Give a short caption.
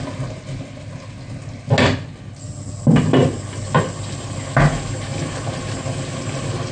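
A spatula stirring and scraping food around a wok over a faint sizzle.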